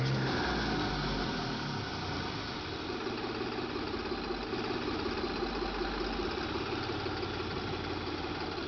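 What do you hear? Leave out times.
New Holland 3630 tractor's three-cylinder diesel engine running through its modified silencer.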